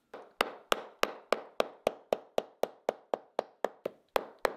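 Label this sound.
hammer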